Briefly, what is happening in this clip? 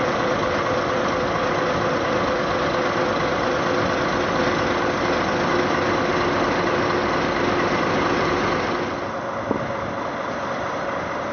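Train sounds at a station platform.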